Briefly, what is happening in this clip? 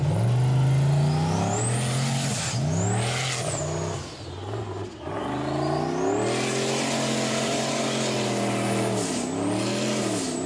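A Formula Offroad buggy's engine revving hard under load on a steep sand hill climb. The revs rise and fall repeatedly, with a high whine that climbs with them.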